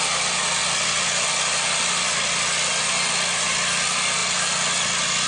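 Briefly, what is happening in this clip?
The small engine of a walk-behind reaper-binder running steadily while the machine cuts rice and ties it into sheaves.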